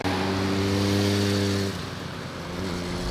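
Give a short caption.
Motorcycles passing one after another through a hairpin bend, their engines revving up and down in pitch as they lean through the curve and accelerate away.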